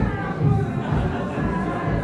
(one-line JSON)
{"title": "berlin, weichselstraße: bar - the city, the country & me: bar", "date": "2011-04-17 00:19:00", "description": "at kachellounge (= tile lounge) bar, on the wooden stairs leading to the basement of the bar, partying guests\nthe city, the country & me: april 17, 2011", "latitude": "52.49", "longitude": "13.43", "altitude": "45", "timezone": "Europe/Berlin"}